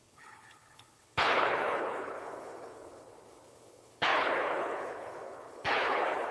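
Three shotgun shots, the second and third about a second and a half apart, each echoing off the woods for a couple of seconds. A hound bays faintly just before the first shot.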